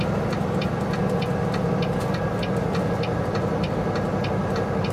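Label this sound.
semi truck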